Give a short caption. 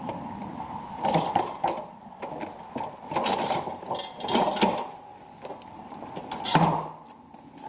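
Clunks, knocks and thumps from a Country Clipper zero-turn mower's steel frame and deck as it is kicked loose and rocked down off its rear end onto its wheels.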